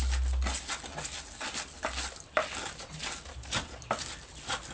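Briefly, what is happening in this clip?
Pestle crushing and grinding spices in a cobek mortar: a long run of irregular sharp clicks and knocks, with a few dull thumps now and then.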